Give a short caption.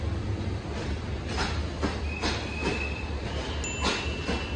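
Passenger coaches rolling slowly alongside a platform.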